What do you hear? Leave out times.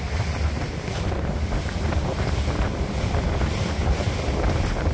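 Speedboat running fast through the sea: a steady rush of water and spray along the hull, with heavy wind buffeting on the microphone.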